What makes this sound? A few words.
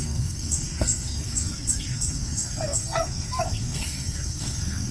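turkey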